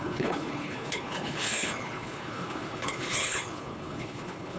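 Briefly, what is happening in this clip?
Crepe cooking on a hot round crepe griddle.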